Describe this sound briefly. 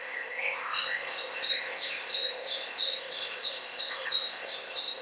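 Wild songbirds singing.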